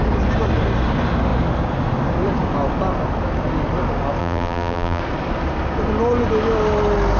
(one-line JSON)
{"title": "Berlin: Vermessungspunkt Friedelstraße / Maybachufer - Klangvermessung Kreuzkölln ::: 19.12.2011 ::: 19:06", "date": "2011-12-19 19:06:00", "latitude": "52.49", "longitude": "13.43", "altitude": "39", "timezone": "Europe/Berlin"}